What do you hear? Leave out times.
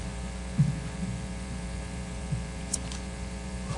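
Steady electrical mains hum from a microphone and sound system, with a few faint clicks and knocks.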